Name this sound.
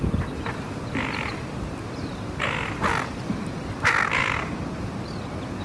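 bird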